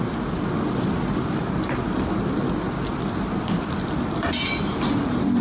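Black ladle stirring noodles and vegetables in a frying pan of broth, scraping and knocking against the pan, with two sharper clacks near the end, over a low steady simmer.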